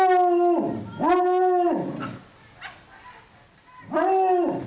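Black and tan coonhound howling, nice and loud: three short howls, each held on one pitch and then dropping off at the end. The first two come back to back, and the third follows after a pause of about two seconds.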